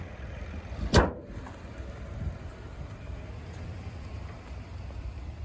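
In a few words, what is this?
car door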